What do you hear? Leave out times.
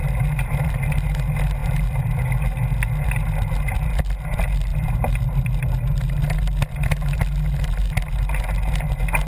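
Riding noise from a camera mounted on a bike rolling fast down a dirt trail: steady wind rumble on the microphone, with the tyres and frame rattling over the bumpy ground.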